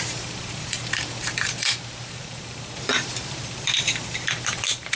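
A few light clicks and taps from the small trick box and its cap being handled as the cap is put on and the box is passed over. The sharpest click is about one and a half seconds in, with a quick cluster of clicks a little past the middle, all over a low steady hum.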